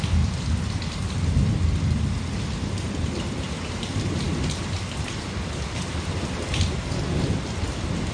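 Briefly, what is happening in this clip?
Thunderstorm: steady rain with low rolling thunder that swells and fades several times.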